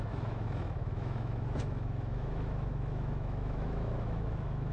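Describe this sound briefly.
Honda Rancher ATV's single-cylinder four-stroke engine running steadily under way, its pitch wavering only slightly.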